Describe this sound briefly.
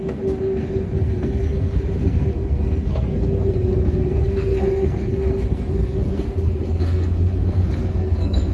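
Freight cars rolling slowly past with a steady low rumble.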